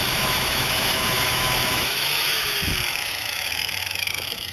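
Electric angle grinder with a sanding disc sanding the fiberglass-taped epoxy seams of a plywood hull. It is switched off about two seconds in and winds down, fading over the next couple of seconds.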